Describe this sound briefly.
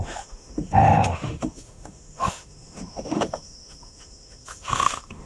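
Dogs barking and growling at a cat in a fight, in repeated loud bursts, with a cat's snarling mixed in.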